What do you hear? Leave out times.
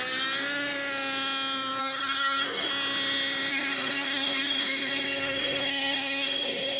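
Radio-controlled model airplane engine running in flight.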